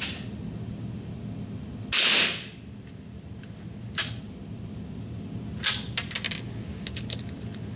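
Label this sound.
rifle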